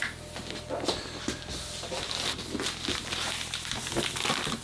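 Plastic grow bags filled with straw pellets crinkling and rustling as they are pressed and shifted against one another in a plastic storage box, in short irregular rustles with the loudest about four and a half seconds in.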